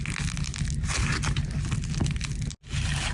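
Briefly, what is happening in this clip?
Dried plaster clay being squeezed and torn apart by hand: a long run of dense crackling and tearing.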